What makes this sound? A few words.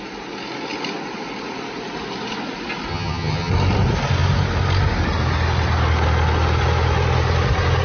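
tractor engine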